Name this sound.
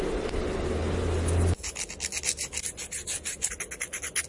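nail file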